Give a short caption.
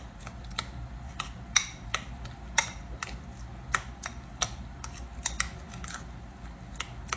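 Metal spoon clicking and scraping against a ceramic bowl, at an irregular pace, while ground beef is mixed with raw eggs and seasoning. A steady low hum runs underneath.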